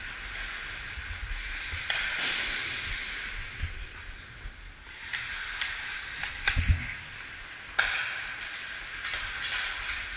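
Ice skate blades scraping and carving the ice in repeated strides, with sharp clacks of a hockey stick on the puck and ice. About six and a half seconds in, a heavy thump near the boards is the loudest sound.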